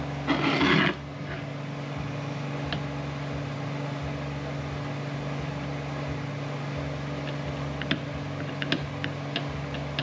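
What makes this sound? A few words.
reamer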